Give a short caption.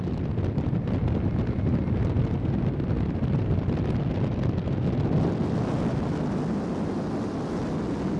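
Steady wind rush over a helmet-mounted camera microphone on a moving motorcycle, with the 1985 Honda CB650SC Nighthawk's air-cooled inline-four engine running under it.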